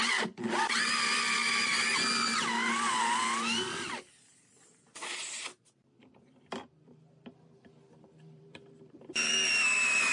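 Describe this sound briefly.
Corded electric drill with a large hole saw cutting through a pine board.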